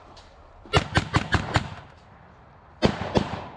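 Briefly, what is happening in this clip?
Blank gunfire from WWII-era small arms.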